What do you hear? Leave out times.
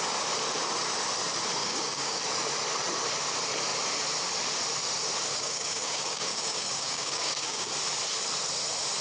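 Steady high-pitched drone of insects in the forest canopy.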